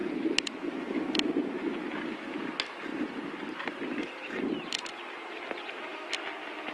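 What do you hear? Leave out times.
Outdoor show-jumping arena ambience during a horse's round: a steady murmur of distant voices and some wind on the microphone, broken by scattered sharp clicks.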